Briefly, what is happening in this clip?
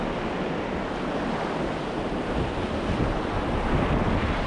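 Whitewater rapid rushing and splashing steadily.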